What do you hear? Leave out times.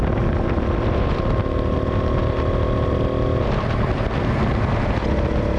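Kart engine running hard on track, its pitch dropping and climbing again several times as the kart lifts off and accelerates through the turns.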